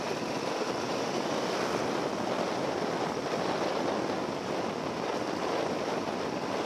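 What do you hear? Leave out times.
Riding on a Yamaha XT1200Z Super Ténéré, its 1200 cc parallel-twin engine running under a steady rush of wind and road noise on a bike-mounted microphone.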